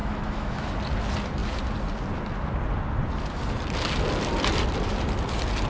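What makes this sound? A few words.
wind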